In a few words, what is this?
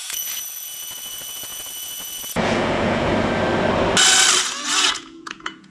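welder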